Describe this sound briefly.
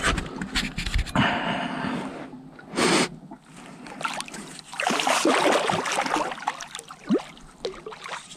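Heavy breathing and gasps of an angler playing a hooked wels catfish, mixed with water splashing around an inflatable boat.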